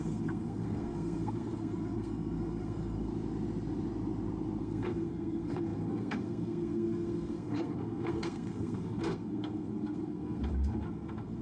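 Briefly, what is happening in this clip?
JCB 3DX backhoe loader's diesel engine running steadily under load while the backhoe digs, with many sharp clacks of the steel bucket and stones knocking against rock scattered through it.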